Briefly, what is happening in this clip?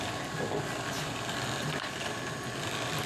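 Golf range ball striper running.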